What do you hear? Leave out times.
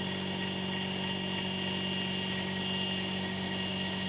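X2 mini mill running under CNC.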